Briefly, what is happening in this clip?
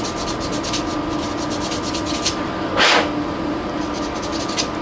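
Light hand-sanding of a cast-resin model part.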